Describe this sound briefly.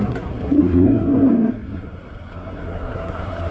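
Off-road motorcycle engine being ridden hard, its pitch rising and falling over and over as the throttle is opened and shut.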